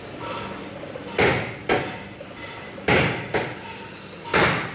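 Three pairs of sharp knocks, each pair a loud knock followed by a softer one about half a second later.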